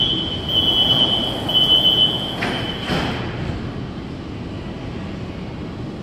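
Door-closing warning beeps at a metro platform: a high steady tone sounding about once a second, about three times, as the train and platform screen doors slide shut. Two knocks come near the middle as the doors close, then the standing metro train's steady hum.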